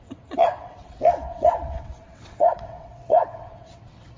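A dog barking, about six short sharp barks at an uneven pace.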